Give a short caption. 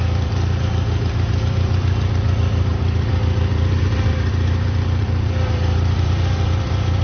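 International Cub Cadet 782 garden tractor's Kohler twin-cylinder engine running steadily under load while plowing. A high whine rides over its rumble, wavers and dips.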